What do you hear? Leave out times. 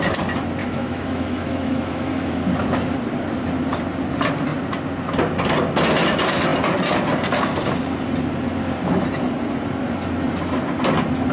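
Hydraulic excavator working close up: a steady diesel engine drone under the scraping of the steel bucket teeth through rocky soil and irregular clatter of stones against the bucket.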